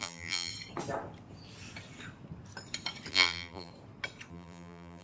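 A metal fork clinking and scraping against a plate while eating noodles: scattered light clinks, the loudest about three seconds in.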